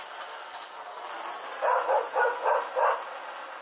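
A dog barking five times in quick succession, starting about two seconds in, over a steady background hiss.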